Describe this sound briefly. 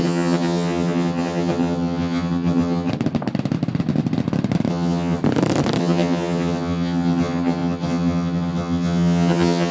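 Ground-level fireworks charges exploding in a rapid barrage that blends into one continuous rumble.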